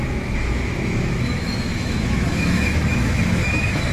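A steady low rumble of background noise, with faint high tones coming and going.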